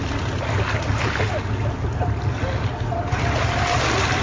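A boat's motor running steadily with a low rumble, under water and wind noise, with a few faint short calls or voices.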